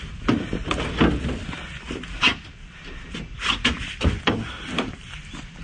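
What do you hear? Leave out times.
Heavy wooden beams knocking and scraping against each other and the truck bed as they are slid up onto a small pickup, a run of irregular thuds and knocks.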